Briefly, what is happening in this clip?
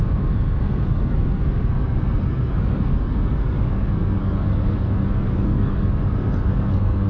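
Inside the cabin of a 2021 Seat Ibiza 1.0 MPI.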